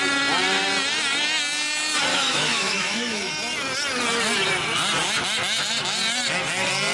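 Several 1/5-scale RC off-road trucks racing, their small two-stroke gas engines revving up and down in overlapping, constantly changing pitches.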